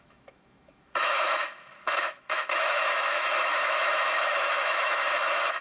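Cobra 19 Plus CB radio's speaker hissing with static as a metal probe touches its antenna socket: a few faint clicks, then short bursts of hiss from about half a second in, steady for about three seconds, cutting off sharply near the end. The noise picked up at the antenna input is the sign of a working receiver, whose own noise with nothing on the socket is almost zero.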